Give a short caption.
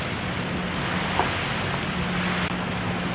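Wind gusting on the microphone and small waves lapping at the shoreline, over a steady low hum.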